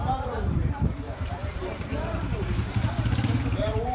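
Busy street ambience: several people talking in the background over a steady low rumble.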